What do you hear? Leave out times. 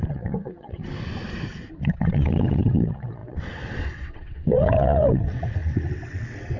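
Scuba diver breathing through a regulator underwater.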